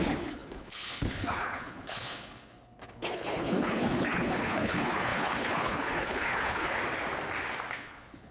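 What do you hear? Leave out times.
Heavy duelling sabres striking in a bout, with feet stamping on a wooden floor.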